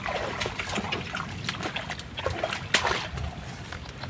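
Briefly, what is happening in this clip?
Steady rain with trickling water.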